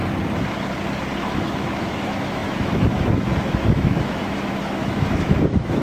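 Combilift four-way forklift's engine running steadily with a constant hum while it lifts a load of packed boards off a trailer.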